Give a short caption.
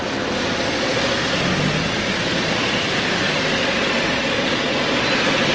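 Street traffic: cars and a van moving slowly or waiting in a narrow street, giving a steady engine hum.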